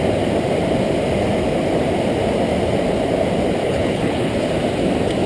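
Steady, even rush of river water flowing over rocky riffles.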